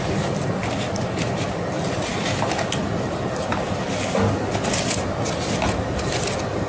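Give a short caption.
A spatula pressing and scraping a sticky chocolate, biscuit and nut mixture flat in a steel cake tin: faint scraping and crackling.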